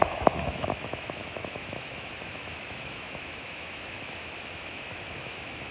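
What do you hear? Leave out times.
Meat and shrimp skewers sizzling on a grill, a steady hiss.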